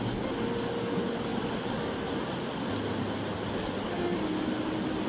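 Shallow mountain river running over rocks and stones: a steady rush of flowing water.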